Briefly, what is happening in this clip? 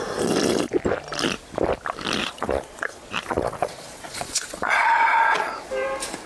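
A person drinking from a can in gulps.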